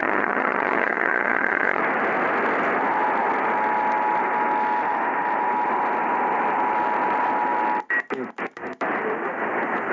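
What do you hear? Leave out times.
AM radio receiver hissing with static.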